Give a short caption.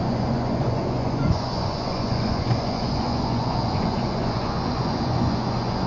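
Evening insect chorus.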